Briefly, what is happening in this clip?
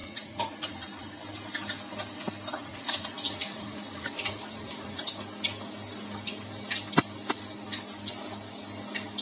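Bedmi puri deep-frying in hot oil in a steel kadhai: crackling and sharp pops, with clicks of a perforated steel skimmer against the pan.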